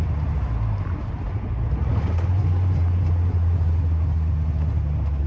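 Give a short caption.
Ford Escort Mk6 engine and road noise heard from inside the cabin while driving.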